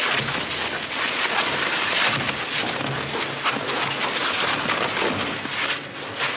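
Grupo SPR RS 85 twin-shaft shear shredder tearing material between its rotating cutter shafts: a loud, continuous crackling and ripping over a steady low hum from the drive.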